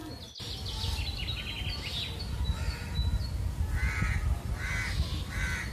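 Crows cawing outdoors, three caws about a second apart near the end, after quicker, higher bird chirps earlier on, over a steady low rumble.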